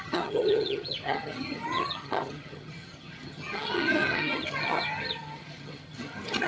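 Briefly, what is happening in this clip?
Chickens clucking.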